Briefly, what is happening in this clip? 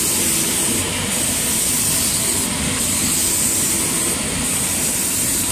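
Automatic spray painting machine running, with a steady compressed-air spray hiss over a low machine hum.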